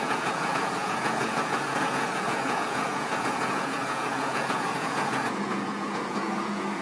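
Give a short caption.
Heavy truck's diesel engine running steadily while it drives the hydraulics of a Palfinger knuckle-boom crane as the boom extends.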